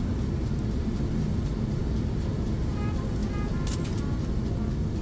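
Steady low cabin rumble inside an Airbus A380 taxiing on the ground after landing, with a single short click about three and a half seconds in.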